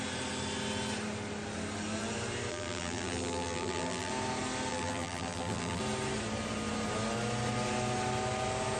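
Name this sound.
leaf blower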